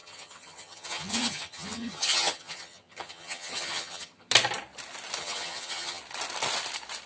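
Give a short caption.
Clear plastic bag wrapping a cardboard box crinkling and rustling as hands handle it and pull it off, with a few sharper crackles of the plastic along the way.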